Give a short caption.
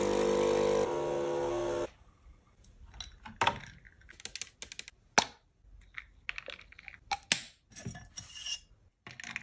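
Sounds of making iced coffee.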